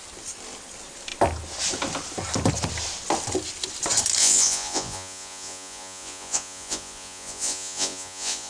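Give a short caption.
Scattered clicks, knocks and light rattles of a translucent plastic coolant degas reservoir being worked loose and lifted out of the engine bay by hand.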